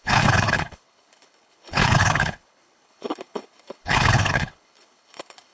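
A horse's call, the same sound heard three times about two seconds apart, each lasting about two-thirds of a second.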